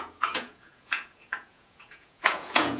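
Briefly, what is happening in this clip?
Milling machine running steadily with a small drill bit in its chuck, drilling holes in a thin brass strip.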